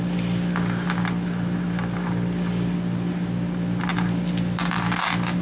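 Metal charm bracelets clinking and jangling as they are handled and laid on a shell tray: a few light clinks at first, then a busier run of louder clinks in the last two seconds.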